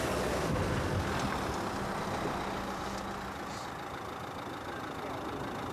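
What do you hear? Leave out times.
Car engine running as a car pulls in and idles.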